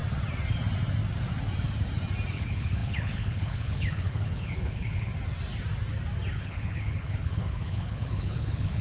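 Outdoor background: a steady low rumble, with a few short, high, falling chirps scattered through the middle.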